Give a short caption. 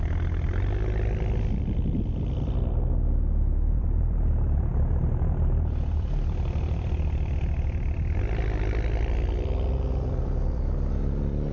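A vehicle engine runs with a steady low rumble.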